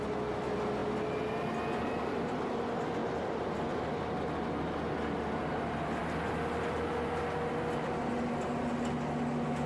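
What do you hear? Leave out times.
The 2009 Gleaner A66 combine's AGCO Sisu six-cylinder diesel engine runs steadily with a constant hum of mechanical tones.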